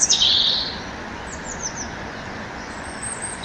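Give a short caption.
Songbirds chirping and singing in short, varied phrases of high notes, sweeps and trills, over a steady background hiss.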